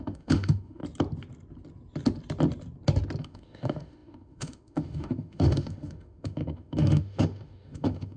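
Hard plastic parts of a Transformers Legacy United Leader Class Sandstorm figure clicking and clacking as it is handled and its parts are moved during transformation: a string of irregular sharp clicks and knocks.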